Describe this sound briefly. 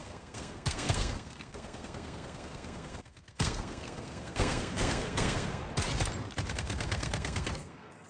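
Automatic gunfire.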